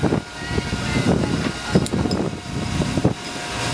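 Steady mechanical hum and low rumble, with scattered knocks and a few sharp clicks.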